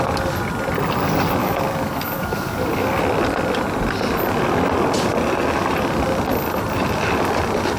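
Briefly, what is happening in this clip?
Setesdalsbanen heritage railway train running, a steady rolling noise with irregular clicks and clanks from the wheels and running gear.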